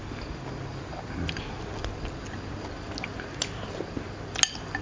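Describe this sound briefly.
Close-up eating sounds: chewing and biting, with scattered sharp clicks of metal spoons against a ceramic soup bowl.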